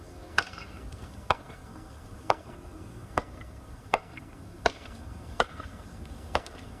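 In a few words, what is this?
sledgehammer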